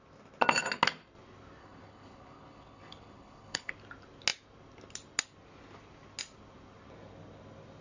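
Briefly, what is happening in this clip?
Ice cubes dropped into a drinking glass.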